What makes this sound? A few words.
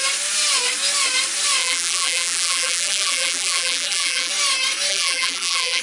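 router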